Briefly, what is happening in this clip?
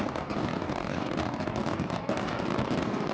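Dense fireworks barrage: continuous crackling and popping over a low rumble of shell bursts.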